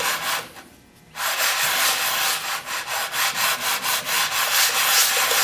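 Cast iron sole of an old Record trying plane scraping back and forth over wet 3M wet/dry sandpaper, being lapped flat. It breaks off briefly about half a second in, then runs on in continuous strokes.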